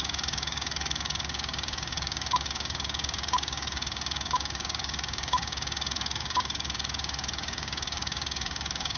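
Film projector running: a steady, rapid mechanical clatter. Over it, five short beeps at one pitch, about a second apart, count down like a film leader.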